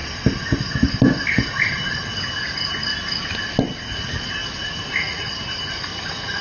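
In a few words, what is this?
insect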